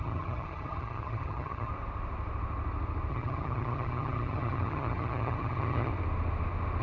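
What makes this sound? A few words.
motorcycle engine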